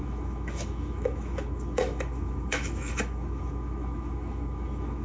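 A few light clicks and clinks of a table knife against the cake plate as whipped-topping frosting is smoothed on a cake. The sharpest click comes about two seconds in. A steady low hum runs underneath.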